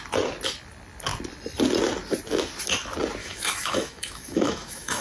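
A person chewing and biting into a slice of pizza close to the microphone, with faint, irregular crunches of the crust, about two or three a second.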